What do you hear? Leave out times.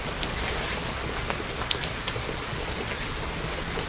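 Crepe batter sizzling in an oiled non-stick frying pan: a steady hiss with scattered small pops.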